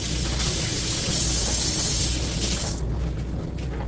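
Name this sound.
hiss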